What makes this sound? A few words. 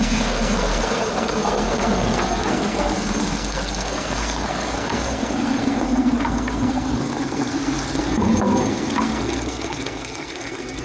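pouring water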